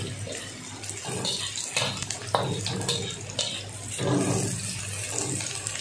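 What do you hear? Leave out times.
Hot cooking oil sizzling steadily as onions, garlic and ginger fry in a wok, the onions turning golden before the chicken goes in.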